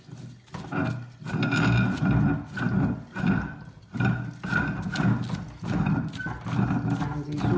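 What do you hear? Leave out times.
Wooden and metal handling noises as a basket fruit press is set up.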